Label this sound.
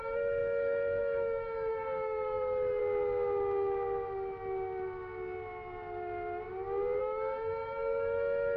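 air-raid siren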